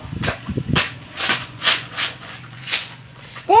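Green coconut husk being torn off by hand after splitting on a hoe blade: about six short, sharp ripping cracks of the fibrous husk spread over a few seconds.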